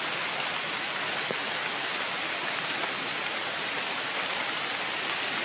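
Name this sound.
rain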